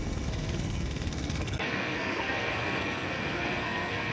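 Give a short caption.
WMoto RT3 250 cc maxi scooter on the move: its engine running under a heavy low rush of riding wind on the camera microphone.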